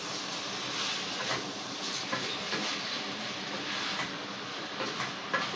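Basmati rice and chicken sizzling in a pot as they are stirred, a steady hiss with light scrapes and taps from a wooden spoon. A few sharper knocks come near the end.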